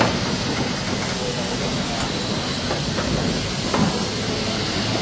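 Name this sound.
room noise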